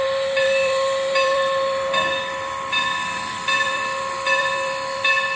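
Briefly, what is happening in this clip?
Norfolk & Western No. 475 steam locomotive standing with steam hissing.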